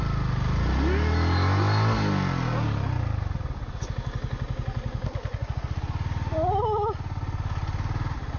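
Motorcycle engine running with a steady, fast low beat. From about a half to three seconds in, a louder engine note swells with its pitch shifting.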